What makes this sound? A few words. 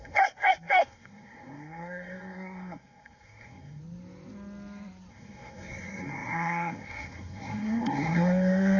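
cattle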